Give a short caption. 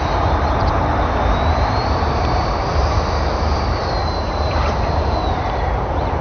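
Thin high whine of a 64 mm electric ducted fan on a model jet flying at a distance.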